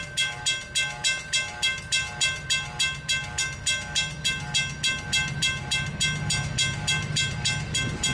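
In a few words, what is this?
train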